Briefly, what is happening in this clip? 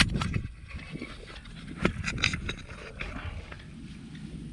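Handling noise from a small camera being moved and set down in dry grass.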